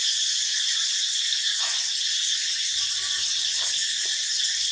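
Steady chorus of insects in the forest, an even high-pitched drone that doesn't change.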